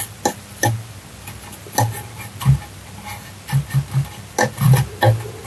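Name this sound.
paintbrush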